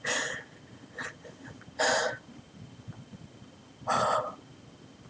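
A woman's audible breathing: three short, breathy exhalations or inhalations about two seconds apart, over quiet room tone.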